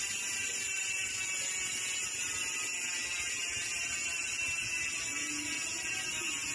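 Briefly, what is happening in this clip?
Strummer 280 freehub on a spinning mountain-bike rear wheel, freewheeling with a steady, high-pitched ratcheting buzz.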